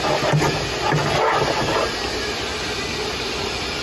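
Brown gravy simmering in a frying pan with a steady hiss, with a few light knocks of a wooden spoon against the pan as it is stirred in the first second or so.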